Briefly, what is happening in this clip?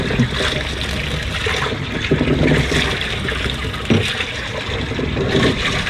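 Water running and splashing in a boat's live bait well, with scattered knocks and clicks from handling rod, hook and bait.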